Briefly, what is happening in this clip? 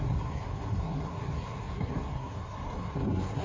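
Side-loading garbage truck's engine running at idle, with the whine of its hydraulic lifting arm as the arm tips and returns a green-waste bin.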